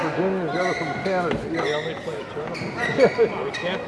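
Indistinct chatter of several voices echoing in a large sports hall. A few short, sharp knocks come through it, the loudest a little after three seconds in.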